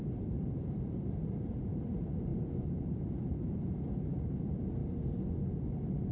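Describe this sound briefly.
Steady cabin noise inside an Airbus A320 airliner in flight on its descent: a low rumble of engines and airflow.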